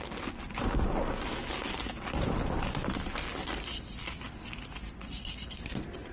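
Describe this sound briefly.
Blocks of gym chalk crunching and crumbling, a run of irregular crackles and sharp snaps.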